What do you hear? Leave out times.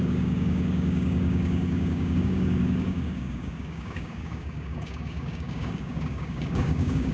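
An old car's petrol engine running cold while it warms up. Its sound swells and eases.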